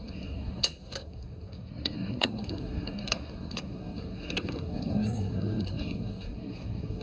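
Side-cutting pliers snipping and working the coated wire of a suet-feeder cage: scattered sharp metallic clicks over a low steady rumble.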